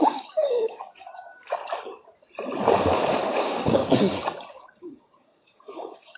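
River water splashing and sloshing as people wade and swim through it, with a longer burst of splashing about two and a half seconds in.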